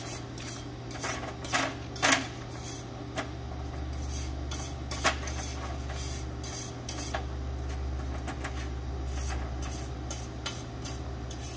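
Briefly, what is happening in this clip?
Aluminum exhaust pipe pieces being handled and fitted at a steel welding table: scattered metal clanks and taps.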